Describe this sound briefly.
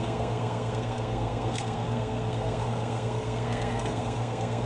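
Burgers and bratwurst sizzling on a charcoal grill under a steady low hum.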